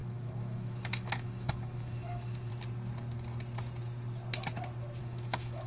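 A handful of sharp clicks and taps of small hard parts being handled, as a removed 2.5-inch laptop hard drive and its cover are set down into a plastic box, over a steady low hum.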